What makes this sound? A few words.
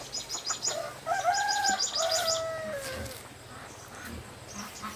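rooster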